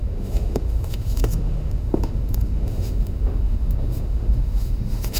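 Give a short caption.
Hands handling a paper instruction leaflet and an earbud charging case still wrapped in plastic film.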